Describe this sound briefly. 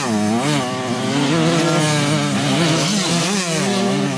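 Several motocross dirt bikes riding past on a dirt track, their engine notes overlapping and rising and falling repeatedly with throttle and gear changes.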